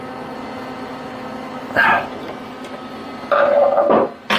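Steel tools (spanner and steel bars) knocking against the mini lathe while the spindle bearing jam nut is tightened for preload. There is one clank about two seconds in, then a short cluster of knocks with a brief ring, and a sharp clink near the end, all over a steady low hum.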